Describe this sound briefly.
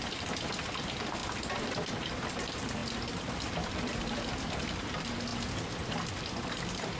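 Steady rain falling, with many individual drops clicking on a surface.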